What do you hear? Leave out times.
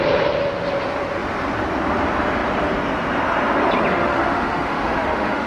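Jet airliners on final approach passing overhead: a steady rush of turbofan engine noise.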